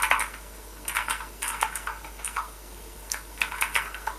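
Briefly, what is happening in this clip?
Typing on a computer keyboard in several short runs of keystrokes, with brief pauses between them.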